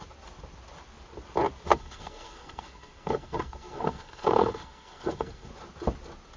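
Plastic car interior trim being pulled and knocked loose by hand: a run of irregular knocks and clicks, the sharpest about two seconds in and again near the end.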